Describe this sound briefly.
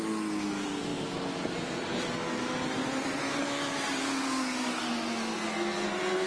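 Several sport motorcycles racing close together, their engines revving up and down as they brake for corners and accelerate out of them. The overlapping engine notes rise and fall many times.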